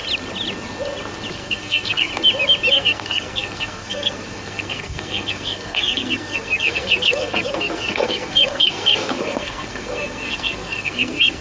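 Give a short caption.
Muscovy ducklings peeping, a rapid, continuous stream of short high peeps from several birds at once.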